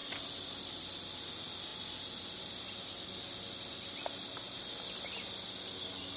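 Steady high-pitched drone of an insect chorus, one even band with no pulses, cutting out abruptly near the end.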